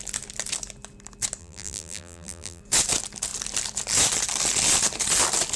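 Foil wrapper of a hockey card pack crinkling and crackling as hands work it open, louder in the second half.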